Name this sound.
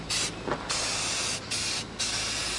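spray can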